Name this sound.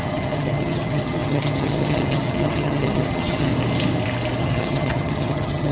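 garden hose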